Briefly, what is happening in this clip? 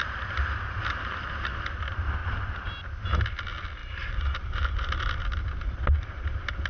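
Wind rushing over a paraglider pilot's harness-mounted camera microphone in flight: a steady gusty rumble with a hiss on top, broken by a few sharp knocks.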